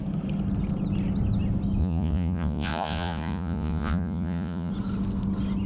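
A hooked striped bass thrashing and splashing at the water's surface beside the boat, with one sharper splash about two and a half seconds in, over a steady low hum.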